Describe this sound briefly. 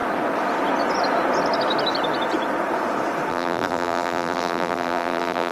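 Steady mechanical drone of harbour engines or machinery.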